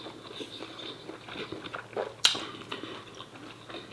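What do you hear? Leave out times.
Close-miked chewing and biting of braised pork offal (phá lấu) wrapped in fresh herbs: a continuous run of wet mouth sounds and many short sharp clicks.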